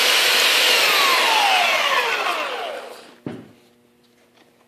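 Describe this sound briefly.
A Skil belt sander running against the edge of a wooden keel board, a steady high whine over the rasp of the belt on wood.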